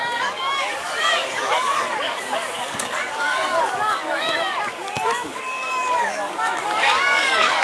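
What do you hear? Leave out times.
Many overlapping voices of players and spectators calling and talking at a distance, a continuous babble with no clear words.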